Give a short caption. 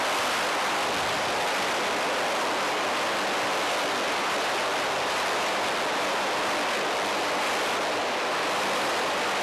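UH-1Y Venom helicopter on the ground with its twin turboshaft engines running and rotors turning. It gives a loud, steady turbine whine over a rush of rotor noise.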